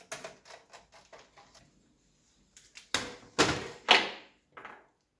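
Plastic laptop handled on a desk. First come a few light clicks and taps, then louder knocks and clatter from about three seconds in as the laptop is turned over and its lid opened and shut to test the repaired hinges, with one more knock near the end.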